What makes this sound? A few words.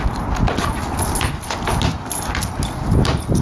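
basketball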